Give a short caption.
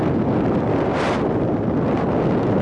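Steady wind rush on the microphone of a moving motorcycle, with engine and road noise underneath.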